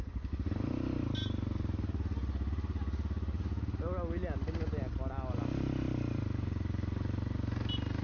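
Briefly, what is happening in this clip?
Dirt bike engine running.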